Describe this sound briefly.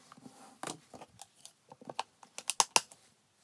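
Handling sounds: a run of sharp clicks, clatters and rattles from plastic food containers, dry kibble and ceramic bowls, with some crinkling of packaging.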